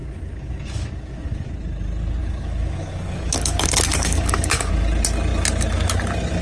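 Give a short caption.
A car engine running steadily as the car's tyre rolls over plastic toys.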